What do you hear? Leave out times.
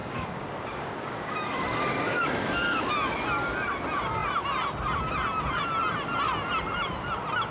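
A flock of gulls calling.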